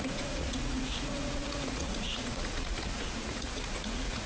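Computer keyboard being typed on: irregular, scattered key clicks as numbers are entered.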